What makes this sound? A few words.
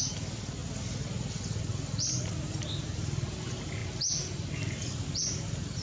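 bird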